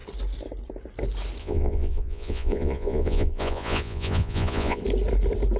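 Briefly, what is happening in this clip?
Rustling and crackling of dry leaves and grass with handling knocks, as the rifle and its low-mounted camera are shifted down onto the ground.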